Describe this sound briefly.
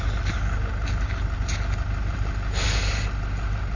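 Steady low outdoor rumble with faint, distant voices talking now and then.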